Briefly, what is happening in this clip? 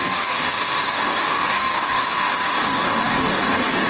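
Workshop power tools in turn: a hydraulic press running with a steady hum and a few sharp clicks.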